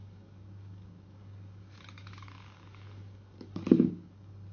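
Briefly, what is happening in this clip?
Rubber wellington boot pressing down on a bunch of green grapes in a plastic tub: faint crackling as the grapes give way.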